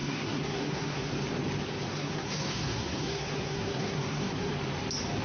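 Jackfruit kofta balls deep-frying in hot oil in a wok, sizzling and bubbling steadily. The sizzle surges briefly about two seconds in as another ball goes into the oil, and there is a short click near the end.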